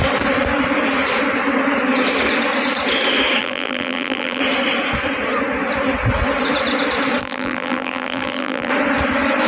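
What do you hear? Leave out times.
Honey bee swarm buzzing: a steady, dense hum of many bees in flight around the hive as the colony swarms, easing slightly in loudness.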